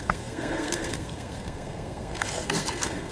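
Dry grass and brush rustling and crackling with a few scattered snaps, as someone moves through it.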